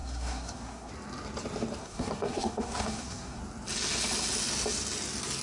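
A metal knife scrapes and clicks against the grill plate of an electric sandwich maker as toasted sandwiches are levered off, with a cluster of clicks about two seconds in. About three and a half seconds in, a steady sizzling hiss from the hot plate starts and keeps on.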